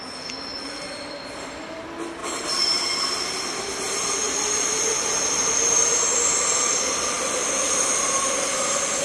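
ICE T electric multiple unit pulling out, its traction drive whining in a steadily rising pitch as it gathers speed and grows louder. A high squeal from the wheels on the rails joins about two and a half seconds in.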